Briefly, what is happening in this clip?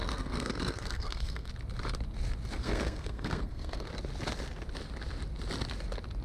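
Plastic trash bags and packaging rustling and crackling as items are rummaged through in a dumpster, in an irregular run of crinkles and small knocks over a steady low hum.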